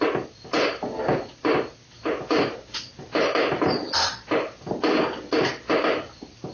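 Toyota Land Cruiser 100-series spare tire carrier hoist being cranked, winching the spare tire up under the truck. It makes a faint, uneven run of short scraping strokes, about two a second, with one sharper click a little past halfway.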